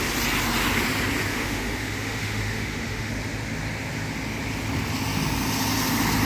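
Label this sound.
car tyres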